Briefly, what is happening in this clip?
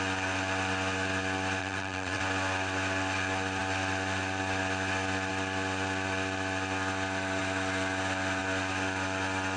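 Airboat engine and air propeller running at a steady cruising speed, one loud, even drone that holds the same pitch throughout.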